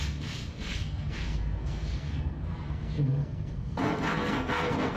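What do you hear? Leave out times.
Handsaw cutting a white laminated board.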